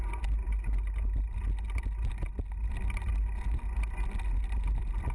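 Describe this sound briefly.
Loud, steady wind rumble buffeting an action camera's microphone as a mountain bike descends a dirt singletrack, with scattered knocks and rattles from the bike going over bumps.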